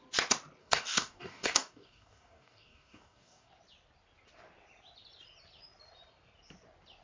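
A quick run of about six sharp knocks during woodworking assembly of a bent-wood chair frame, then small birds chirping faintly.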